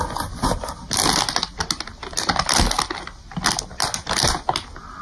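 Loose clear plastic packaging crinkling in several short, faint bursts as it is handled along with a cardboard figure box, going quiet for the last second or so.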